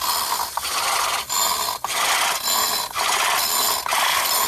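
Ratchet wrench worked back and forth on a nut in repeated short strokes, clicking about every half second, turning over a cut-in-half two-stroke weed trimmer engine.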